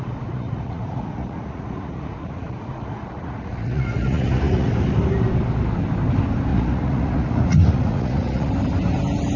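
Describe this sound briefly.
Supercapacitor trams running past on street track amid road traffic.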